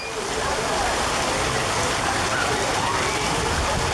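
Steady rush of running and splashing water in a water-park splash pool, with faint voices in the background.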